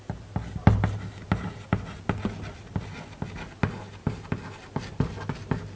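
Chalk writing on a chalkboard: a run of quick, irregular taps and short scratches as a word is written out.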